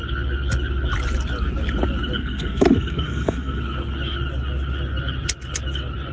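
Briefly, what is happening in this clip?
Frogs calling steadily in a night chorus.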